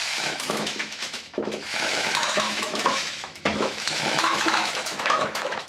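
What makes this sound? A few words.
air gun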